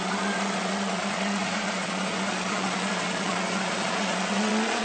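The giant robot's LS3 V8 engine running steadily as it drives the hydraulic pumps. Its pitch rises slightly about four and a half seconds in.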